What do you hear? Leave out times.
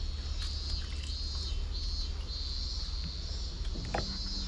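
Insects buzzing in a steady, high, pulsing chorus over a low rumble.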